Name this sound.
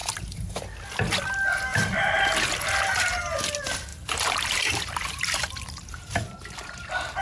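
rooster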